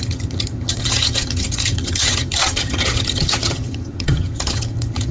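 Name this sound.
card pack wrapper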